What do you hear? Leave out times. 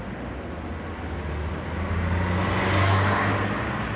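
Road traffic.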